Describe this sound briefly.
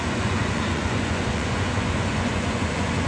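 Diesel-electric locomotive D.4519, a GE CM22-7i, running steadily with rapid train 168.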